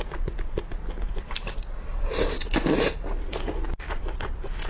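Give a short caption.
Close-miked biting and chewing of oden: skewered fish balls, fish cakes and fried tofu.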